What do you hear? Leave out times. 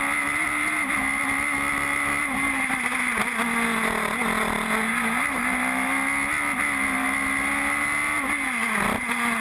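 Onboard sound of a Radical SR4 racing car's engine at speed, its pitch climbing and dropping repeatedly as it is driven through the gears.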